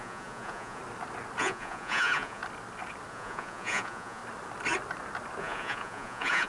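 Loud steady rushing of water and air past a small RC sailboat's hull (a Victor Models Blackhawk 32) as it sails, heard from onboard, with about five short splashes as waves slap the hull.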